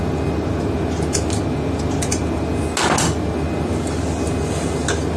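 A few faint snips of long shears notching the leather covering of a shoe heel at its curve, so the leather gives. About three seconds in comes a loud double knock as the shears and heel are put down on the workbench.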